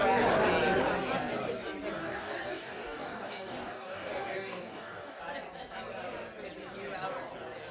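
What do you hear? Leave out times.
Audience members talking in pairs all at once, many overlapping conversations in a large hall.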